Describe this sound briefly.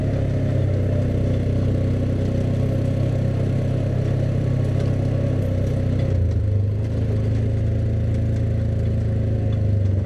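ATV engine running steadily as the machine drives along a rough dirt trail.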